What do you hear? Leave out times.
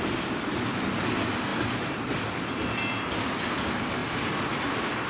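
Double-stack intermodal train's container well cars rolling past: a steady rumble of steel wheels on rail.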